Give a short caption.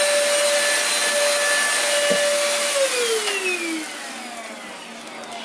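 BlitzWolf BW-AR182 cordless stick vacuum running on its high setting with its brush head on carpet.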